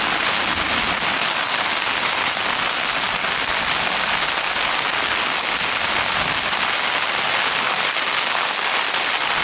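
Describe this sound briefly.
Steady rain falling on foliage, an even hiss.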